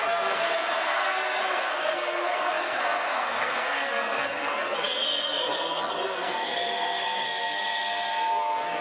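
Voices and shouts of players and spectators echoing in a sports hall during a futsal match. A thin high tone comes in about four and a half seconds in, and a louder, shrill tone sounds for about two seconds shortly after.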